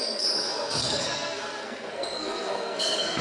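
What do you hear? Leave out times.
A basketball being dribbled and bounced on a wooden court, the impacts echoing around a large gym, with players' and coaches' voices calling out over the play.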